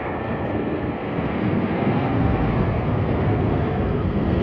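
Boeing 747-8 Freighter's four GEnx turbofans at climb power just after takeoff: a loud, steady jet rumble with a faint whine, swelling over the first two seconds as the aircraft passes.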